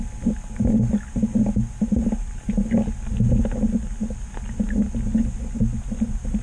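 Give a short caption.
Muffled underwater rumble and water movement heard through a submerged camera housing.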